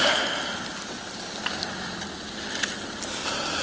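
Volkswagen Touareg's 3.0 V6 diesel engine running at low speed as the SUV crawls onto uneven mud moguls, a steady low hum under outdoor noise, with a short burst of noise just after the start.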